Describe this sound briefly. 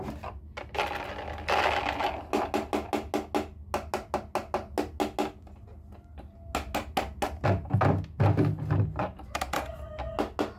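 Toy trains clattering: scattered clicks and knocks, a few heavier ones among them.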